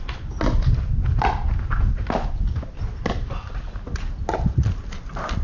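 Pickleball rally: paddles striking the plastic ball with sharp pocks, about six hits roughly a second apart, with footsteps shuffling on the court.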